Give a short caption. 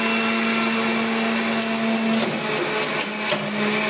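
Hamilton Beach centrifugal juice extractor running with a steady motor whine while vegetables are pressed down its feed chute.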